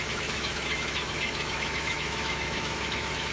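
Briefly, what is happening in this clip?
Plastic bottle-cap compression moulding machine running at production speed: the rotary mould turret turning with a steady machine hum holding several even tones, under a continuous rattle of small clicks.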